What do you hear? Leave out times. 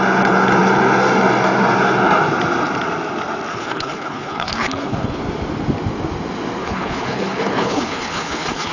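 Sea-Doo RXP-X 255 hp jet ski running at speed across the water, its engine note rising and falling as it passes and turns. Wind on the microphone and the rush of water come through with it.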